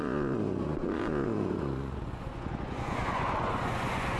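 Motorcycle engine and exhaust revved twice, the pitch shooting up and then falling away each time, before settling into steady wind and road noise.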